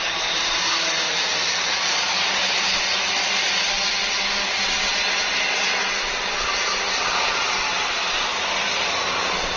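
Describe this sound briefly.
A pack of small two-stroke racing kart engines buzzing together at high revs, their pitches rising and falling as the karts brake and accelerate through the corners and pass by.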